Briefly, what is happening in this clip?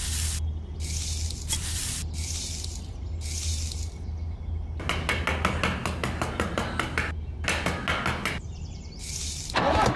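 Truck engine sound running steadily with a short repeated beeping.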